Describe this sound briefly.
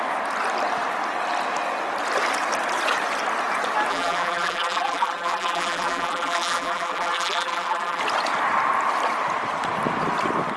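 Small waves lapping and trickling at the lakeshore, a steady soft water sound with scattered small ticks.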